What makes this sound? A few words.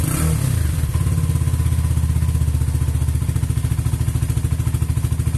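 motorcycle exhaust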